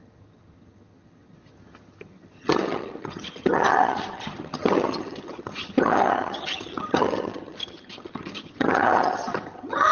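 Tennis rally: after a quiet start, about six racket strikes on the ball roughly a second apart, beginning with the serve a little under three seconds in, each shot followed by a player's grunt.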